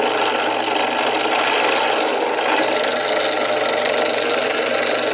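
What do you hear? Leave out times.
Benchtop drill press running steadily, its bit boring small side-dot holes into the edge of a guitar neck's fingerboard.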